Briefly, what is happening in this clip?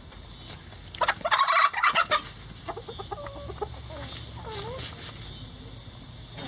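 Backyard chickens clucking softly while they forage.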